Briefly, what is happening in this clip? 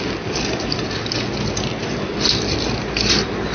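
Lemon halves squeezed by hand over a metal strainer set on a steel bowl: faint wet handling sounds with a few light clicks and taps of metal on metal.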